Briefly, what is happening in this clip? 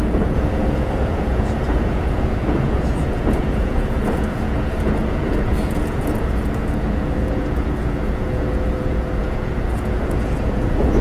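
Keikyu 2100-series electric train running along the line, heard inside the passenger car: a steady rumble of wheels on rail with the traction motors' hum as several steady tones above it.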